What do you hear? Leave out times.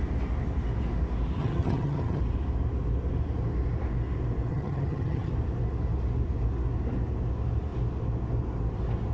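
Passenger train pulling away, heard from an open coach doorway: a steady low rumble of the train running.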